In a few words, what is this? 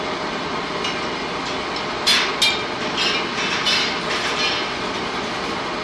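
industrial machinery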